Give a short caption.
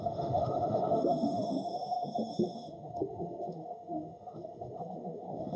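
Underwater recording of a scuba diver breathing through a regulator.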